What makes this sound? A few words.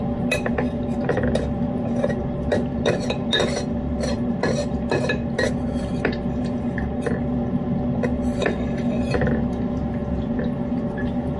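spoon and tin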